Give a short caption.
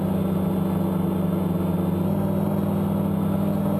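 Electric motors and propellers of a multicopter drone heard from its onboard camera: a loud, steady buzzing hum whose pitch steps up and down a few times as the motor speeds change in flight.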